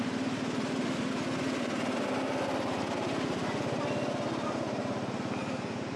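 A motor engine running steadily with a low hum, growing a little louder about two seconds in, then easing off slightly toward the end.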